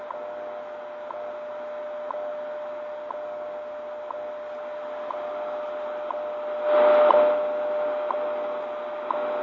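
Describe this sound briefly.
WWV time-signal broadcast received on a Sony ICF-7600D shortwave radio.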